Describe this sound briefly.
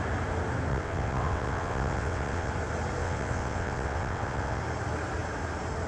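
JR East electric train at the platform, running noise.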